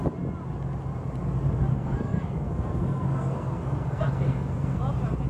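A steady low rumble with faint voices in the background.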